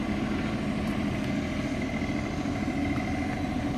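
Diesel engine running steadily, a constant low hum.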